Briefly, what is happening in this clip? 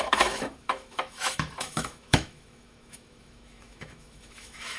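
Hand-cranked die-cutting machine being turned.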